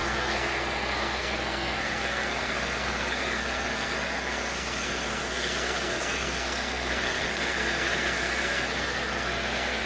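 Compact utility tractor's diesel engine running steadily as the tractor moves up to the stump on its loader forks. A faint high whine sits over the engine drone at times.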